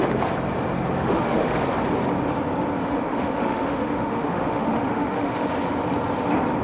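Boat engines running steadily, a constant hum under the wash of churning water as a fishing boat comes alongside a tug.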